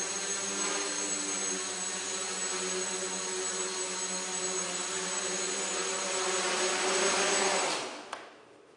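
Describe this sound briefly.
Hexacopter's electric motors and propellers running steadily while it hovers, a steady buzzing whine with several pitches at once.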